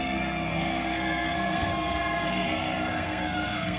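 Electric hydraulic pump running steadily for the van's lifting pistons: a low hum with a steady whine above it.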